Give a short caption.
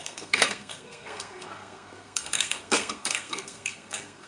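Spoons scraping and clinking against grilled shellfish shells and a bowl while eating, a string of irregular sharp clicks.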